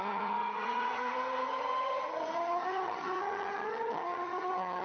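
Sauber C32 Formula 1 car's Ferrari 2.4-litre V8 accelerating away on a wet track, its pitch rising steadily with an upshift about four seconds in, over the hiss of tyre spray.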